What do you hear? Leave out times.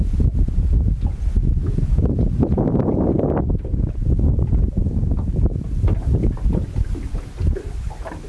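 Wind buffeting the microphone.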